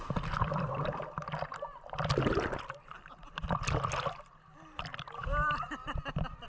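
Water splashing and churning as several people kick and thrash in shallow river water, the microphone dipping under the water for a moment partway through. A man's voice calls out briefly near the end.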